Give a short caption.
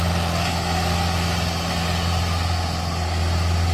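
Diesel farm tractor engine running steadily under load as it pulls a trailer heavily loaded with logs.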